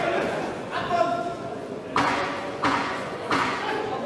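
Voices calling out in a large, echoing sports hall, with three short bursts of noise in the second half, a little under a second apart.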